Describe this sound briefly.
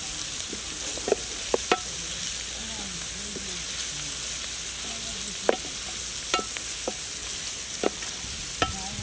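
Shredded cabbage, onion and grated carrot sizzling in hot oil in a wide steel pan while being stirred, with a wooden spatula scraping and clicking against the pan now and then.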